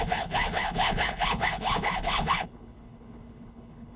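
Hacksaw cutting through a plastic IDE hard-drive ribbon connector held in a bench vise, in fast back-and-forth strokes of about five a second, each stroke rising and falling in pitch. The sawing stops abruptly about two and a half seconds in, leaving faint room tone.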